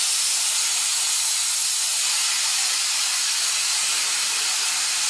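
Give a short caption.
Steam hissing steadily out of a stovetop aluminium pressure cooker's valve, the weight held tilted to release the pressure slowly after cooking with the burner off.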